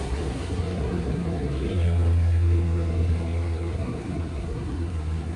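Machine motor spinning an alloy wheel rim on its shaft: a steady low hum that grows louder about two seconds in and eases back a couple of seconds later.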